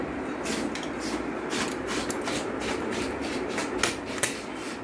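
Stiff mount-board paper rustling and crinkling as it is handled, with sharp clicks of a small handheld stapler driving staples through it to fix the paper ear on; the two loudest clicks come about four seconds in.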